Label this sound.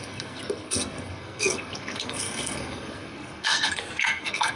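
pouring liquid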